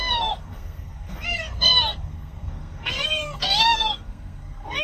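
Cat meowing again and again, mostly in pairs about half a second apart, the second of each pair higher-pitched and louder.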